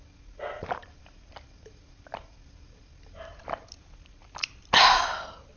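Drinking a cold drink from a glass jar: sips, gulps and wet mouth and throat clicks. About four and a half seconds in comes a loud breathy rush of sound, about half a second long.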